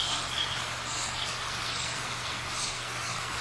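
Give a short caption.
Birds chirping, many short high chirps scattered through, over a steady background hiss and a low steady hum.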